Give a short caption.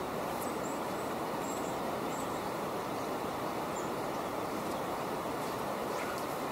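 Steady rushing of a flowing river, even throughout.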